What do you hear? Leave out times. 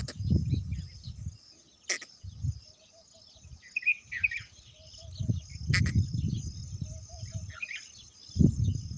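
Insects buzzing steadily, with a few short bird chirps and low rumbling underneath.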